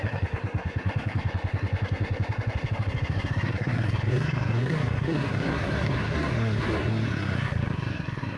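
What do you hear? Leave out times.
Royal Enfield Thunderbird 350's single-cylinder engine starting up and idling through its stock silencer, with a few short throttle blips that raise the pitch briefly.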